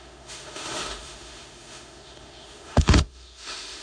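Arno Ultra Silence Force electric fan running with a faint, steady hum. About three seconds in comes a loud double thump.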